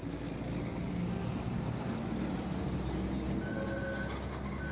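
Road traffic noise: a loaded car-carrier truck's diesel engine and tyres passing, a steady rumble and hiss, with two faint short high squeals near the end.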